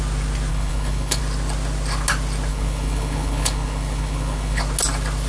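Steady low electrical hum from the small high-voltage arc generator (a 15,000-volt step-up converter) running, with a handful of separate sharp clicks. The loudest clicks are a quick double click a little after four and a half seconds in.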